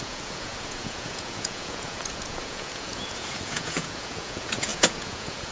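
Wood campfire crackling, with irregular sharp pops and snaps over a steady hiss; the loudest snap comes a little after four and a half seconds in.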